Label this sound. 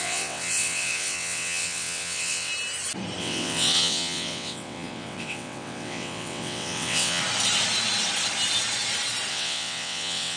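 hammer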